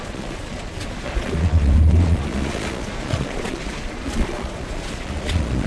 Sea (swirl)
Field-recording, Sea, Swirl, Waves